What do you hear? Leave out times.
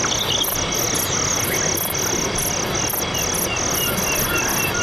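Crickets chirping in a steady, evenly pulsed rhythm.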